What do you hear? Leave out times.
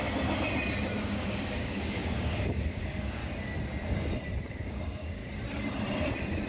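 BNSF double-stack and trailer intermodal freight train passing close by: a steady loud rumble of rolling wheels and cars that continues without a break.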